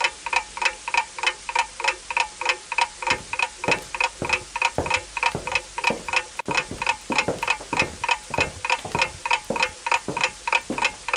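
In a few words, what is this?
clock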